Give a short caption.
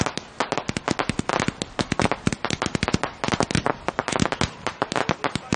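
Fireworks display crackling: a dense, unbroken stream of small rapid pops from bursting effects.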